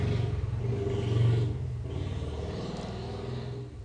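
Low rumble of a passing motor vehicle engine, loudest about a second in and then fading away.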